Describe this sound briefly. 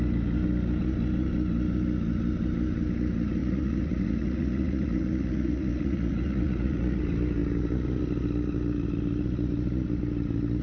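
2009 Honda CBR1000RR's inline-four engine idling steadily through a Leo Vince GP Pro aftermarket exhaust, just after start-up.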